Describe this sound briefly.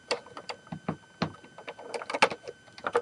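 Plastic LEGO bricks clicking and knocking as a section that has come off the model is handled and pressed back onto it. Scattered light clicks.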